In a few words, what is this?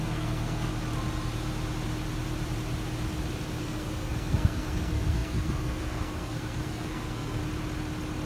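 engine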